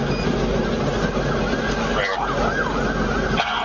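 Police car siren sounding in quick, repeated rising and falling sweeps, with a steady low hum beneath. It breaks off briefly near the end.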